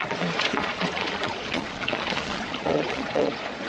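Water splashing and lapping against the hull of a small wooden sailing dinghy under way, in many short, irregular splashes over a steady wash.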